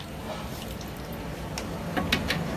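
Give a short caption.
Metal ladle stirring and scooping soup in a large aluminium pot.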